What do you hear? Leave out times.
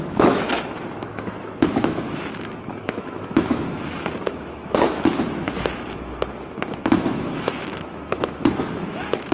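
Aerial fireworks display.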